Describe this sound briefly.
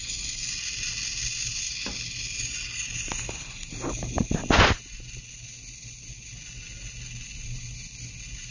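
Hobby RC servo running continuously under Arduino control as it drives the claw linkage of a 3D-printed 8mm film gate, a steady high hiss-like whir of motor and gears.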